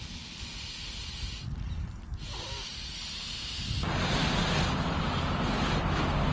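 Wind buffeting the microphone, an uneven low rumble that turns louder and fuller about three and a half seconds in.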